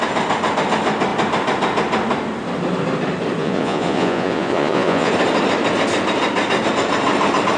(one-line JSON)
{"title": "Ave, New York, NY, USA - Loud construction site on 5th Ave", "date": "2022-04-05 11:20:00", "description": "Loud construction site on 5th Avenue.", "latitude": "40.75", "longitude": "-73.98", "altitude": "26", "timezone": "America/New_York"}